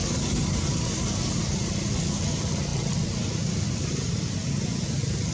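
Steady outdoor background rumble with an even hiss above it, with no distinct events.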